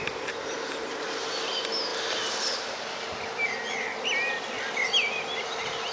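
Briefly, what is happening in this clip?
Several songbirds singing, with varied chirps and short whistled notes, over a steady faint drone.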